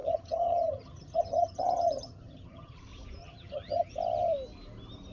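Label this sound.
dove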